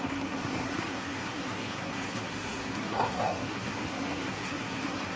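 Steady low machine hum with a hiss, like a room air conditioner or fan running, and a brief faint voice-like sound about three seconds in.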